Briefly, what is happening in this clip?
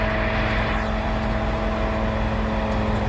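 Fire truck's engine running steadily to power the hydraulics of a 22 m aerial platform while the boom lifts the basket.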